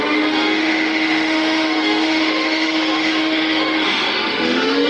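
Motor vehicle engine revving up and held at high revs, dropping off briefly about four seconds in before revving up again.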